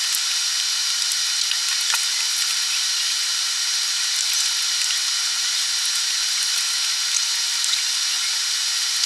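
Steady hiss of room and recording noise, with a faint low hum and a few scattered soft clicks and ticks.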